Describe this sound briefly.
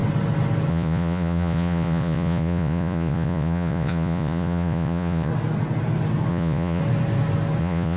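A steady low mechanical hum, like a fan or motor running, with a faint thin whine that comes and goes.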